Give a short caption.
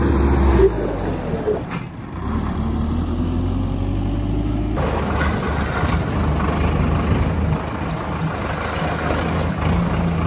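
Sonalika tractor's diesel engine running as it drives on a concrete road, its note dropping a few times as the tractor slows under braking.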